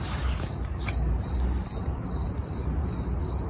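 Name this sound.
cricket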